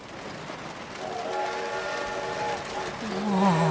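A rushing rumble, then a loud held chord of horn tones from about a second in, sliding down in pitch near the end.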